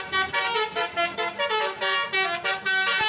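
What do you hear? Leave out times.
Bus telolet horn, a multi-trumpet horn, playing a fast tune of short notes that keep changing pitch.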